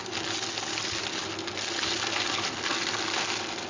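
Water in a stainless steel pot on an electric hot plate hissing steadily as it heats toward the boil, with several short crackles of plastic wrapping and dry noodles being handled.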